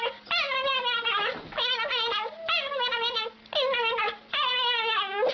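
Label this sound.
dog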